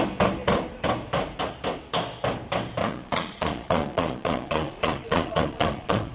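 Body hammer striking a flat body spoon held against a dented steel car door panel, knocking the dent out. Sharp, evenly spaced blows, about three to four a second.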